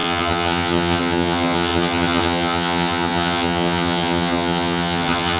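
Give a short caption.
Truck-mounted drum wood chipper running under load as its crane grapple feeds it logs: a steady, dense mix of engine and chipping noise.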